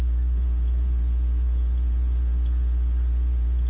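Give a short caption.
Steady electrical mains hum with a stack of overtones, unchanging throughout.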